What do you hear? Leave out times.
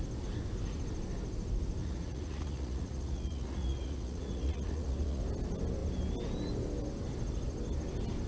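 Pond-side outdoor ambience: a steady, high, pulsing insect trill.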